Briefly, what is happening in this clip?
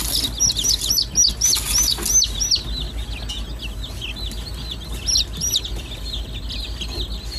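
A flock of baby chicks peeping: many rapid, high-pitched peeps overlapping without pause, over a steady low hum.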